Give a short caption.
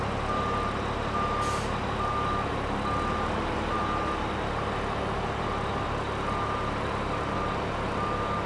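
Diesel engine of a heavy reach-stacker container handler running under load, with its motion alarm beeping at a regular pace throughout.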